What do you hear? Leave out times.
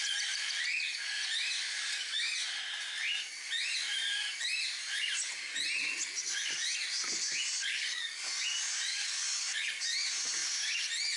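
Cockatiel chick begging while being hand-fed from a syringe: a fast, continuous run of short, high-pitched chirps, each rising and falling.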